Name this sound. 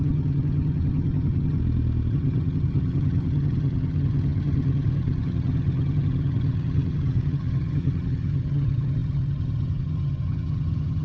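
ATV engine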